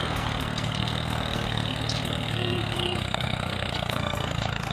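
Tractor engine sound running steadily at idle, with an even low hum and no changes in speed.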